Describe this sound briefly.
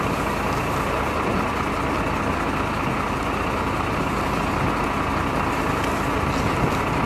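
Emergency vehicles' engines idling with a steady low hum, with rasping scrapes of brooms sweeping crash debris across the asphalt. The sound breaks off abruptly a few times.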